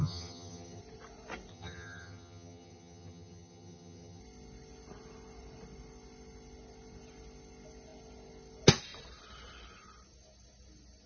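Steady electrical hum, with one sharp click or tap about eight and a half seconds in.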